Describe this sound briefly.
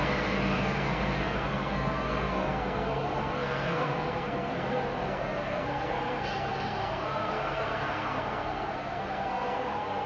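A siren wailing, its pitch rising and falling in slow, uneven sweeps several times.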